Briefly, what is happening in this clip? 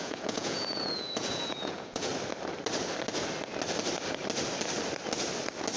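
Aerial fireworks display.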